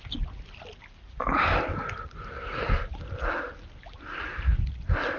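A person breathing and sniffing close to the microphone: a run of soft, noisy puffs about once a second, with a few dull low thumps in between.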